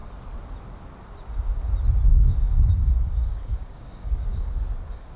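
Wind buffeting the microphone in gusts, loudest from about one and a half to three and a half seconds in. A bird gives a quick run of about five high chirps in the middle of the loudest gust.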